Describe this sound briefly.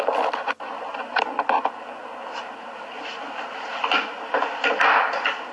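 Handling noise of a smartphone being moved and propped up: irregular knocks, taps and scrapes of fingers and objects against the phone close to its microphone, in clusters.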